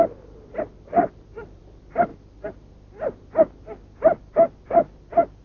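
A dog barking repeatedly: short, sharp barks at about two a second, at an uneven pace.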